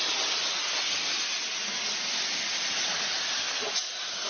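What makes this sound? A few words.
steam locomotive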